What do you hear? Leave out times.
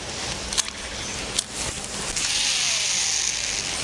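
Wind buffeting the microphone in a steady low rumble.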